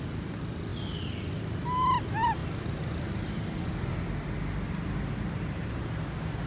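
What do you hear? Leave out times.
Baby macaque crying.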